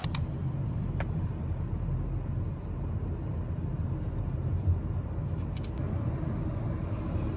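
Road and engine noise inside a moving car's cabin: a steady low rumble, with a couple of sharp clicks within the first second.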